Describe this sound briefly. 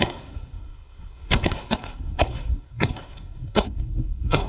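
A volley of shotgun shots from several hunters firing at geese overhead.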